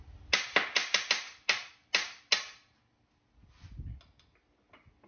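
Hammer striking a punch in a quick run of about eight sharp blows, knocking the milled-down porcelain of a broken spark plug loose; a few light clicks follow.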